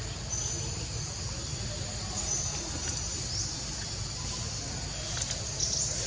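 Outdoor ambience: steady high-pitched insect buzzing with a few brief high chirps, over a constant low rumble of wind.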